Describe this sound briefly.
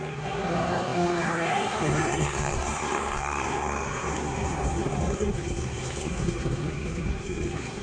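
Racing automatic scooters' small engines at high revs as several go through a corner, their overlapping whines rising and falling in pitch as they pass and accelerate away.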